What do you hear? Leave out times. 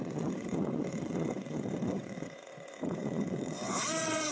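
High-pitched engine whine of a small racing speedboat running laps on open water, the pitch climbing gradually.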